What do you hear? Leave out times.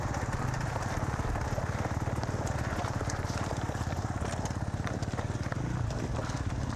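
Electric mountain bike descending a loose rocky trail: tyres crunching and rattling over gravel and stones, with a heavy wind rumble on the microphone.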